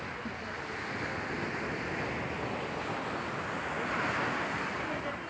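Small waves washing onto a sandy beach: a steady hiss of surf that swells once about four seconds in.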